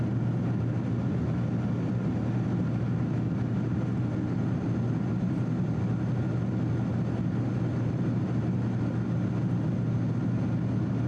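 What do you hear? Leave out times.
Steady cabin noise inside a Boeing 767-300 airliner in flight: the even drone of its twin turbofan engines and the airflow, with a strong low hum and a thin, faint high whine over it.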